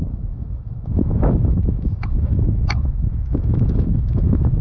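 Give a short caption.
Wind buffeting an action camera's microphone.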